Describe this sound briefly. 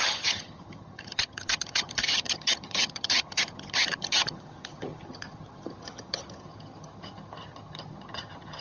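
Hand ratchet wrench clicking in short bursts while the clutch cover bolts are loosened.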